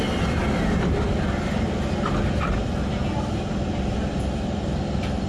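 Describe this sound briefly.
Inside a Kawasaki Heavy Industries C151 metro car standing at a platform: a steady hum and low rumble from the stationary train under passenger voices.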